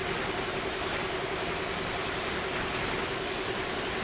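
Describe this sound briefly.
Paint spray gun hissing steadily as it sprays a coat onto a plastic scooter fairing panel, over a steady motor hum.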